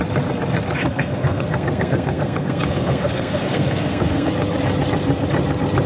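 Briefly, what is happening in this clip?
Meat grinder running steadily with a motor-like hum, crushing chips, whose crunching makes a dense crackle of small ticks over the hum as the crumbs are pushed out through the cutting plate.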